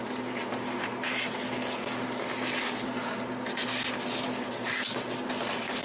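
Handling noise from a small plastic camera and its cable being fitted into a mesh fabric armband case: soft rustling with scattered light clicks and taps, the sharpest about four and a half seconds in. A steady low hum runs underneath.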